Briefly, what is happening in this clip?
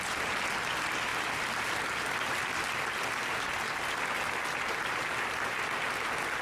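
A large audience applauding: many people clapping together in one long, steady ovation that does not let up.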